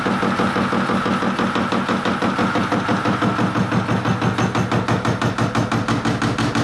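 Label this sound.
lathe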